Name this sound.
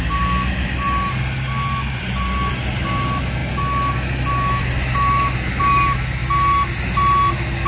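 reversing alarm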